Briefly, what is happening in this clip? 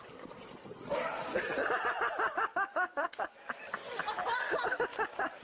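A steady hiss.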